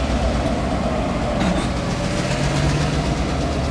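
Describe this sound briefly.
Diesel locomotives, including an EMD GP38-2, running slowly past at close range.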